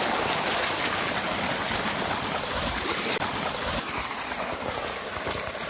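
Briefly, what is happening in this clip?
Water gushing from a well's pipe outlet and splashing over the boys' heads and into a concrete tank, a steady rush.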